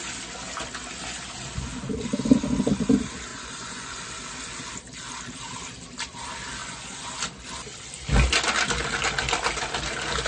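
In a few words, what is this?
water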